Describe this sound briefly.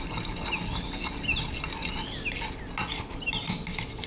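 Metal palette knives scraping and tapping on a ceramic tile as they mull wet pigment paste, a quick run of short scrapes and clinks.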